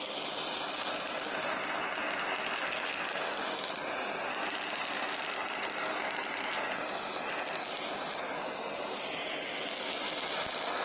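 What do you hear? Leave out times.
Handheld gas blowtorch burning with a steady hiss as its flame scorches a bell pepper's skin, the tone of the hiss sweeping up and down as the flame is moved over the pepper, with small crackling clicks throughout.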